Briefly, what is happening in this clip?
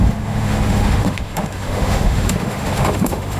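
Wind buffeting the microphone over a low steady hum.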